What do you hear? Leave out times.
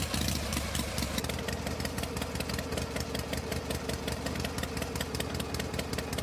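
Birds chirping.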